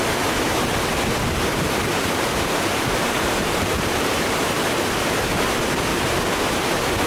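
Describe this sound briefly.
Loud, steady rush of water pouring over a low creek dam and running through turbulent rapids below it, the creek high and fast after rain.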